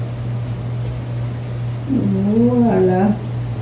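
A woman's voice making one drawn-out wordless sound, about a second long, starting about two seconds in, over a steady low hum.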